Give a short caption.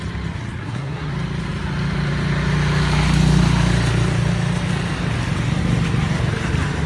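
A motor vehicle passing on a nearby road.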